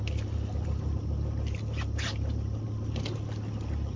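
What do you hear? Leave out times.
Small boat's outboard motor running steadily at a low idle as the boat creeps along a crab trotline, with a few faint clicks scattered through.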